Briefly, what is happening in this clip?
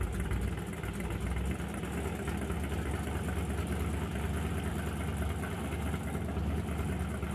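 Drag-racing cars' engines revving and accelerating hard down the strip, their pitch rising and falling through the gears, in several clips cut together.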